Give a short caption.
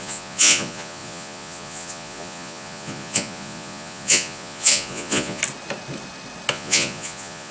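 Side cutters snipping the excess component leads off a soldered circuit board.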